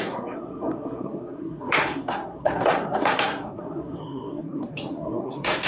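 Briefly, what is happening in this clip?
Brass tubular door latch being handled and pushed into the edge bore of a door block.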